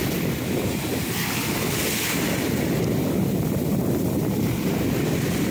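Heavy ocean waves washing and breaking around the camera, with a louder rush about two seconds in, and wind rumbling on the microphone.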